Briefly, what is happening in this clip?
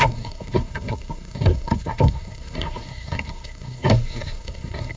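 Choppy water slapping and splashing against a plastic sit-on-top kayak hull, with many irregular knocks over a heavy low rumble of wind on the microphone.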